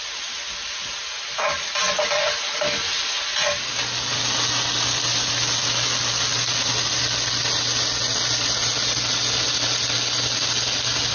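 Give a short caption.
Chopped okra, tomato and onion sizzling in a cast-iron skillet.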